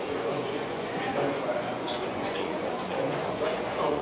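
People talking in a room, with a few faint taps or clicks.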